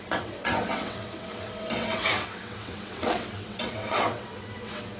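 A metal spatula stirring a thick potato and flat-bean curry in a metal karahi. It makes irregular scrapes and clinks against the pan, about eight in all, some sharp and short and a few drawn out.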